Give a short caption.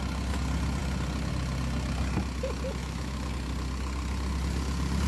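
Long-tail boat's exposed inboard engine running.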